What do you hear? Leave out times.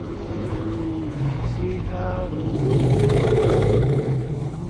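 The dragon Vermithor growling.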